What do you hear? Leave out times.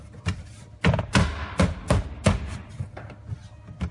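Plastic rear quarter trim panel being knocked into place by hand, its retaining clips snapping into the body.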